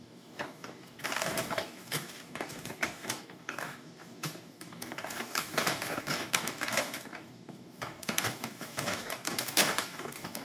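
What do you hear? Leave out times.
Groceries being unpacked: paper grocery bags rustling and crinkling.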